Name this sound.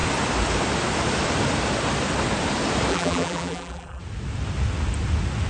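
floodwater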